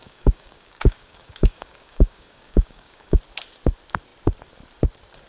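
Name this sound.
dripping water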